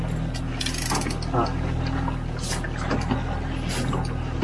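Yamaha 50 hp outboard motor running steadily at low trolling speed, with water washing behind the boat.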